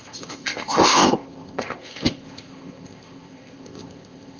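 Handling noise as hands move a wire and a soldering iron into place at a guitar pickguard's switch: a brief rubbing scrape about a second in, then two light knocks.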